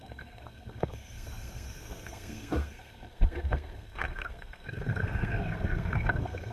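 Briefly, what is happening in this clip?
A scuba diver breathing through a regulator, heard underwater.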